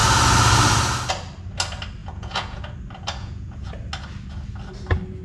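A steady rushing noise cuts off about a second in. It is followed by irregular light metallic clicks and taps as the oil drain plug is put back into the race car's oil pan.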